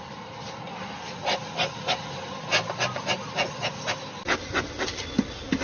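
A rubber-gloved hand scraping and knocking against a wooden beehive box: an irregular run of short scrapes and taps, starting about one and a half seconds in.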